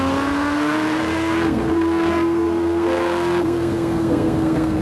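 Racing car engine under hard acceleration, rising in pitch for about the first second and a half, then holding a steady high note at speed.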